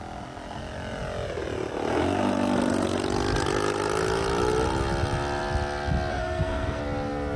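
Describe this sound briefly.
Propeller and motor of a small RC aerobatic plane in flight.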